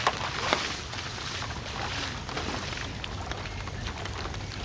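Bare feet splashing through ankle-deep floodwater on grass, a few sharp splashing steps in the first second, then softer wading, with wind rumbling on the microphone.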